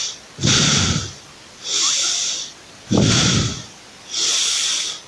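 A person breathing slowly and deeply close to the microphone, with breaths in and out alternating about every second. Longer soft hissing breaths alternate with shorter breaths that start sharply.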